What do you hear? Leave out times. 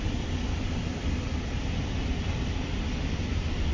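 Loud wind and road noise of a car travelling at speed.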